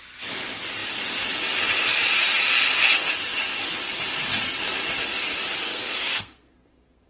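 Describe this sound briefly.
Can of compressed air blasting into a laptop's cooling fan and heatsink to blow out dust: a few light clicks.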